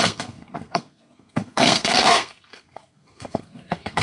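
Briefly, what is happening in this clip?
Scissors cutting and packing tape tearing as a taped cardboard box is opened, in irregular short bursts with pauses.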